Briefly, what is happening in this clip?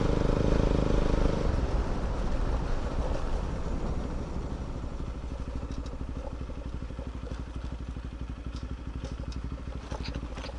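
Motorcycle engine running steadily while riding, a low hum that drops away and returns a few times.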